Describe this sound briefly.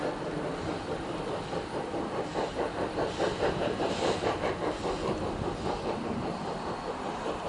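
Steam locomotive hauling a passenger train at low speed, running with a steady rhythmic clatter of wheels on the rails and a hiss of steam.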